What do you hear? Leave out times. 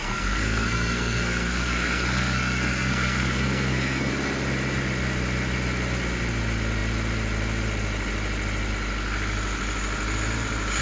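Kawasaki Z1 900's air-cooled four-cylinder engine running on choke just after its first start following a rebuild.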